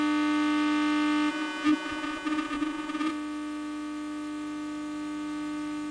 Ixelles, Belgium - Electromagnetic travel
Electromagnetic travel inside a train, recorded with a telephone coil pickup stick on the window. Train waiting in the Bruxelles-Luxembourg station, and going threw the Bruxelles-Schuman station.